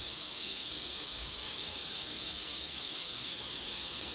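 Steady high-pitched hiss with nothing else over it.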